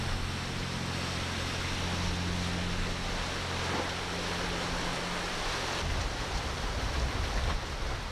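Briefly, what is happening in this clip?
A large sportfishing yacht's engines drone steadily under the rush of its spray as it runs by at speed.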